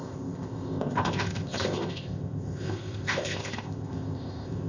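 Diced russet potatoes sliding off a plate into a pot of salted water, splashing in short bursts about a second in, around two seconds in, and again about three and a half seconds in, over a steady low hum.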